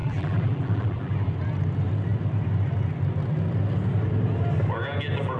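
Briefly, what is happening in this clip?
Stock front-wheel-drive bump'n'run cars' engines running in a steady low rumble.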